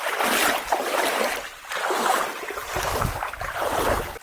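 Feet sloshing through shallow seawater, a watery splash with each wading step, with some wind rumble on the microphone about three seconds in.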